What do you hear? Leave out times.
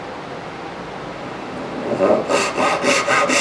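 Dovetail backsaw cutting dovetail tails freehand in a curly maple board.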